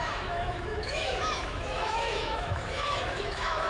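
A basketball being dribbled on a hardwood court amid the steady noise and voices of an arena crowd.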